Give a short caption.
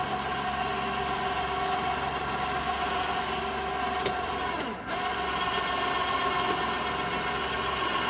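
Electric ATV winch motor running steadily, slowly reeling its cable with a steady geared whine.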